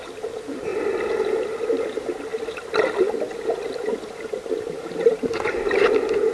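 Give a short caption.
Muffled underwater water noise picked up by a snorkeler's submerged camera as he swims.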